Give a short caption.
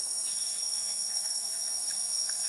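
Dense tropical forest insect chorus: a continuous high-pitched shrill drone holding one strong steady tone, with a few faint short chirps scattered through it.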